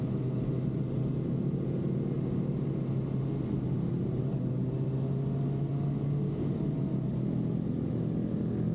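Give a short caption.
Kawasaki ZX-6R inline-four sport-bike engine running under way, its note rising and falling several times with the throttle.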